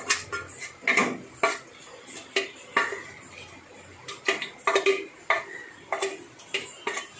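Metal spatula scraping and clinking against a tilted cooking pot as chunks of duck curry with potato are pushed out into a pan. The sharp clinks and knocks come irregularly, thicker in the first half and sparse near the end.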